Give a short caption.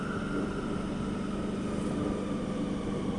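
Madrid Metro series 8000 train heard from inside the car, running through a tunnel and slowing into a station: a steady rumble of running gear, with a whine that falls in pitch as the train slows.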